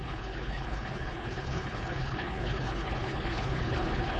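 Off-road vehicle engine running steadily with a low hum, slowly getting louder.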